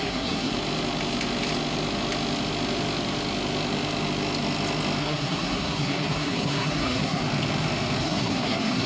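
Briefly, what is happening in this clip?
Steady mechanical hum of a running home-made egg incubator built into a refrigerator cabinet, its circulation fan and motors running, with several steady tones.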